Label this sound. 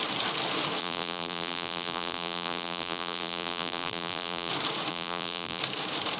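hail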